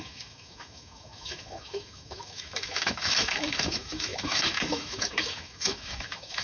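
Wood fire under a cooking pot crackling, with scattered clicks and knocks as sticks are pushed into it; a sharp crack about four seconds in is the loudest.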